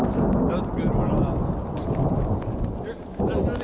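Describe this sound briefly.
Thunder.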